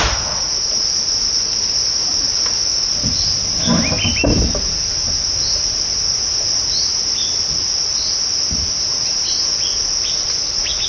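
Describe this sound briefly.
Steady high-pitched insect chirring.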